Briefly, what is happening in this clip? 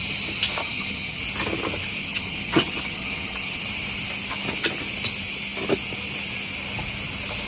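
Steady high-pitched insect chorus, with a few scattered knocks and clatters of gear being handled.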